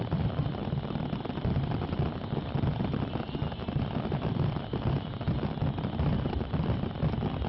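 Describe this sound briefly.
Fireworks display going off without pause: a dense, steady crackle of many small bangs, with a constant low rumble beneath.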